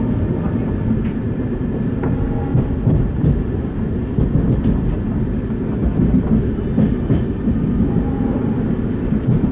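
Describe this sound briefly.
Passenger express train running along the track: a steady low rumble of the coach, with irregular knocks from the wheels over rail joints.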